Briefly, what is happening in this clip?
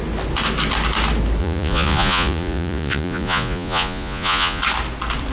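A plastic 3x3 Rubik's cube being turned rapidly during a speed solve: runs of quick clacking layer turns, broken by short pauses between move sequences.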